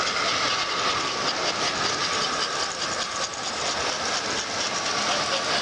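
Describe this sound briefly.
Model trains running on a layout: a steady whir of motors and wheels on the track, with fast, even clicking of wheels over the rail joints through much of it.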